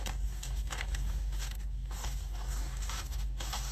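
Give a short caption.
Foil sandwich wrapper crinkling and crackling as it is unwrapped by hand, an irregular run of sharp crackles.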